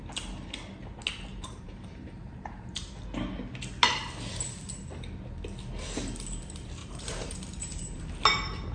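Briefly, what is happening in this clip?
Eating by hand from a glass bowl: fingers scooping wet food.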